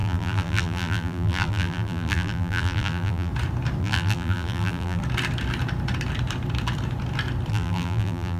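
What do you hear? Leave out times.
A plastic 2x2 Rubik's cube being turned by hand, its layers clicking in quick, irregular runs. A steady low hum runs underneath.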